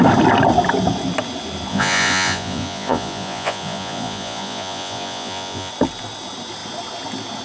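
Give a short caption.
Underwater ambience picked up by the camera: a steady hiss with a faint hum.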